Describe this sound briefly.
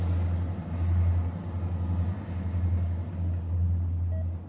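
Norfolk Southern freight train.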